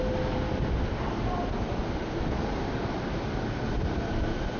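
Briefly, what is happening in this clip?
Toei 10-300 series electric train running in along the platform and slowing to a stop, with a steady rumble of wheels on rail.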